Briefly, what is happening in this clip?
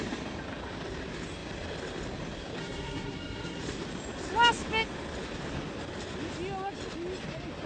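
Freight cars of a manifest train rolling past steadily on the rails.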